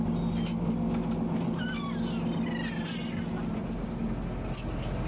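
Fishing boat's engine running steadily, with gulls calling over it: several short cries falling in pitch, bunched in the middle.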